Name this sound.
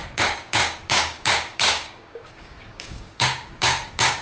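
hammer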